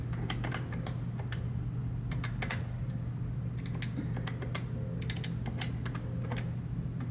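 Paper banknotes being thumbed through one by one while a stack of cash is counted: faint, irregular crisp flicks, a few a second, over a low steady hum.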